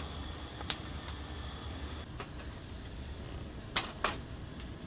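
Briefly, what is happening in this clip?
Metal clinks and clanks of a hinged grill press being handled on a tabletop gas stove, over a steady hiss as a rice cake toasts in the oiled press.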